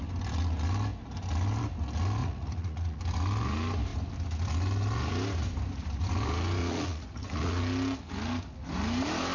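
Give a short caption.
Formula Offroad buggy's engine revving hard under load as it climbs a steep dirt slope with its wheels spinning.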